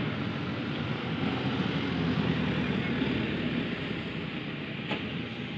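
Airport passenger bus and a minivan driving past close by: steady engine and tyre noise that grows a little louder in the middle as the bus goes by, then eases as it pulls away.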